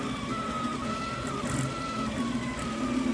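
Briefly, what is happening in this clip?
Delta 3D printer's stepper motors whining as the print head moves, the pitch stepping up and down with each change of move.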